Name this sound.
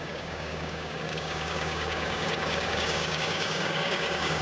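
diesel locomotive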